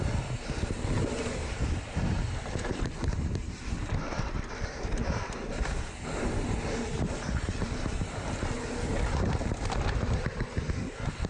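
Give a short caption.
Mountain bike rolling fast down a dirt trail: a steady rush of wind buffeting the microphone over the rumble of tyres on the dirt, with frequent rattles and knocks from the bike over bumps.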